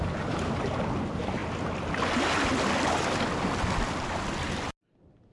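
Sea water surging and foaming over rocks close to the microphone, with the rumble of wind on the microphone. The wash swells louder about halfway through, then cuts off abruptly near the end, leaving only a faint background.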